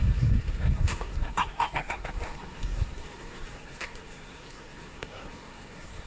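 A chicken clucking: a quick run of short notes starting about a second in, with a low rumble on the microphone at the start and a couple of sharp clicks later.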